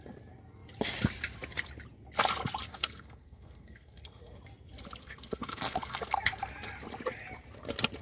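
Catfish moving and flopping in shallow muddy water, making irregular splashes and sloshes with drips between them; the loudest splash comes about two seconds in, with another cluster a little past the middle.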